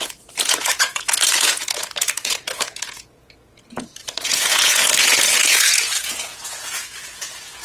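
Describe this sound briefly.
Plastic wrappers of basketball card packs crinkling and tearing as packs are ripped open and the cards handled.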